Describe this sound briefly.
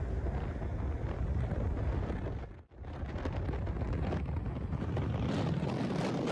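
Steady rush of road and wind noise from a moving vehicle on wet asphalt: tyre hiss and wind buffeting the microphone.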